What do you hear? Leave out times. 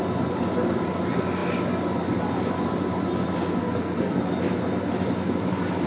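Room tone.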